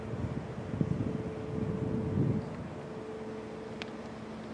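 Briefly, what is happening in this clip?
Steady outdoor hum of a vehicle or machinery with a held low tone.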